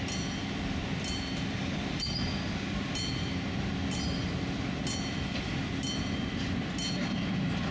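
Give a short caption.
Siemens Vectron electric locomotive approaching slowly.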